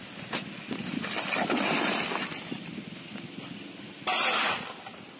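A plastered brick wall pushed over by hand, crashing to the ground about one and a half seconds in, with bricks and plaster breaking and clattering for nearly a second afterwards. A sharp knock comes just before the fall, and a brief rush of noise comes near the end.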